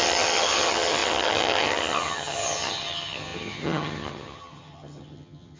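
Makita miter saw cutting a length of U-channel. The blade then winds down with a falling whine about one and a half seconds in, and there is a short knock about three and a half seconds in.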